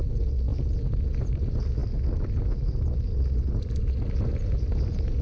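Steady low rumble of wind buffeting a bike-mounted camera's microphone while riding along a gravel track, with the tyres crackling faintly over the gravel.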